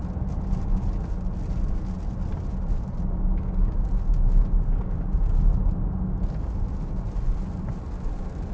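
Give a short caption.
Steady low rumble inside the cabin of a 2013 Range Rover Vogue 3.0 TDV6 diesel as it drives at a steady pace on a wet road.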